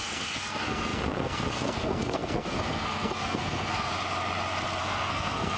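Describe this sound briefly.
John Deere 7530 tractor running under load while powering a McHale Fusion baler-wrapper that is picking up and baling a swath of grass: a steady, dense engine and machinery din.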